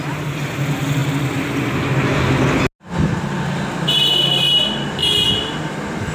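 Road traffic with a steady engine hum. After a brief dropout midway, a vehicle horn sounds twice.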